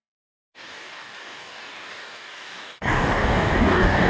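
Silence, then a faint steady hiss. About three seconds in it cuts suddenly to a loud, steady rushing noise of outdoor ambience up in a forest canopy.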